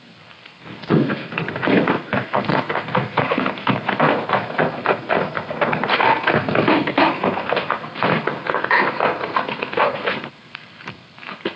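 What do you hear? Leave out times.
Hammer knocking moulding sand off a freshly cast brass seven-armed candlestick in its sand mould: a long run of rapid knocks and rattles.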